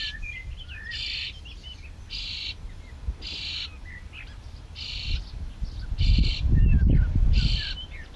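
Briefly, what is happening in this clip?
Nearly fledged starling chicks begging for food.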